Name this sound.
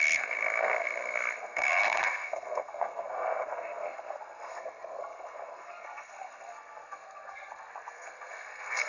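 dirt bike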